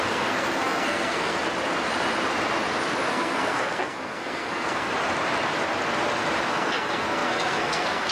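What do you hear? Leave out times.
Steady din of heavy diesel construction machinery working together: tracked excavators, a wheel loader and a mobile rock crusher processing demolition rubble.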